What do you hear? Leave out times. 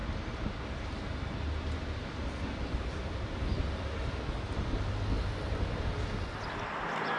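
City street traffic: a steady rumble of passing cars and buses.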